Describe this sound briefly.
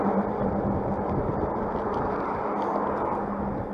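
Wind rushing over the microphone of a bicycle-mounted camera, with tyre and road noise from the ride.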